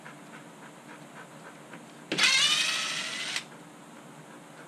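Cordless drill-driver backing out a screw: its motor whine rises quickly and then holds for a little over a second, starting about two seconds in, and stops sharply.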